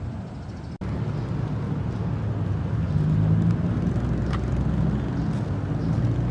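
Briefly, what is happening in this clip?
Street ambience of traffic hum with a car engine running.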